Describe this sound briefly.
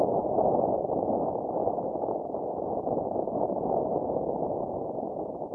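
Airflow rushing over the microphone during a paraglider flight: a steady rush of wind noise that swells and eases.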